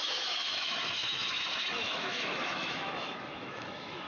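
Turbine engine of a radio-controlled T-33 model jet in flight, a steady rushing whine. It is loudest a second or two in and eases off toward the end as the jet flies away.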